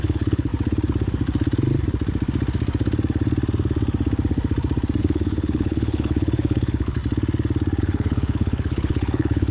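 Enduro dirt bike engine running under throttle at a fairly steady pitch, heard close up from on the bike.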